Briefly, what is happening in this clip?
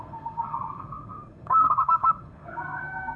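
A zebra dove (perkutut) singing.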